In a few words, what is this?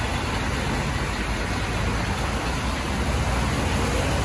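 traffic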